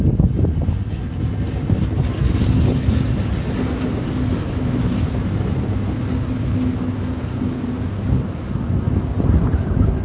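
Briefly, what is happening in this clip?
Two TasRail TR class diesel-electric locomotives passing close by, their engines running with a steady low hum.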